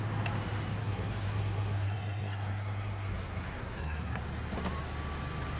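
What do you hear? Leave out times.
Ferrari F12 Berlinetta's 6.3-litre V12 running at low revs in slow traffic.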